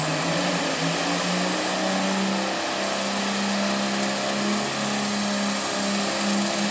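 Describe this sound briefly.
Drag-racing funny truck doing a burnout.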